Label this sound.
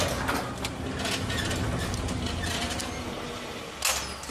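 elevator door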